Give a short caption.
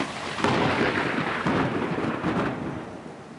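Thunder from a close cloud-to-ground lightning strike.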